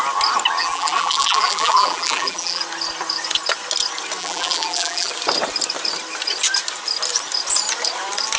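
Screwdriver taking out the screws of a mixer's metal casing: scattered light clicks and scrapes of the tool on metal. A faint high chirp repeats about three or four times a second behind it.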